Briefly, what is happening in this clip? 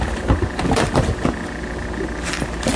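Kittens play-fighting on carpet: their paws and claws make scattered light taps, scratches and clicks, irregular and short, against the carpet and a wooden panel.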